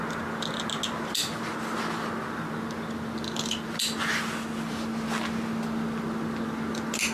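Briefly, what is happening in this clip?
Small sewing scissors snipping fabric and threads: a string of short, sharp snips at irregular intervals, over a steady low hum.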